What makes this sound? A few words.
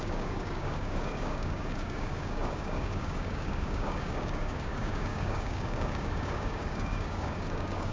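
rumble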